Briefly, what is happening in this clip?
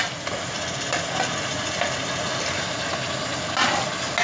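Spiced onion-tomato masala sizzling steadily in a pressure-cooker pan while fried chicken pieces are pushed in from a chopping board and stirred.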